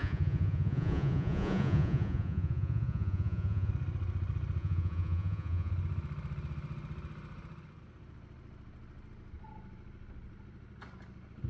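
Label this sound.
motorcycle engine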